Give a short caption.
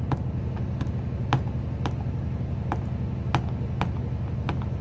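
Paper piercer being pushed through a plastic star piercing guide into silver foil cardstock on a piercing mat, one hole after another.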